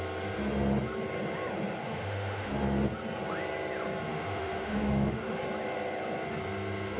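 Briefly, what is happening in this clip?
Grizzly G8689Z CNC mini mill cutting aluminium plate.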